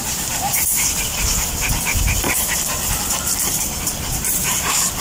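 Dogs panting quietly, with a few faint, high, short whimpers and a single soft click about halfway through.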